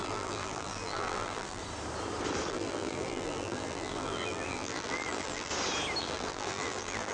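Small birds chirping and calling in short, scattered notes over a steady low hum, with bursts of rustling as tall weeds brush past the camera.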